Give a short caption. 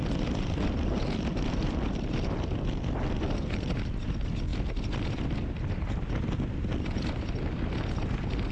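Wind buffeting the microphone of a mountain bike's mounted camera on a fast descent, over the rumble of knobby tyres rolling on dirt singletrack. Many small clicks and rattles from the bike over the bumps run through it.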